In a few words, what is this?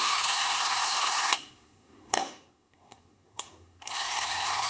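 movie camera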